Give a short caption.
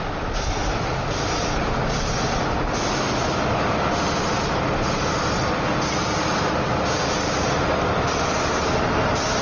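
Heavy trial-truck diesel engines running hard under load as an 8x8 Tatra truck is towed out of a mud pit by another truck.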